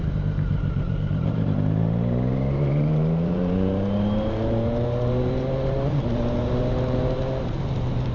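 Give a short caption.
Triumph Street Triple 675R's 675 cc inline three-cylinder engine under way, heard from the rider's seat.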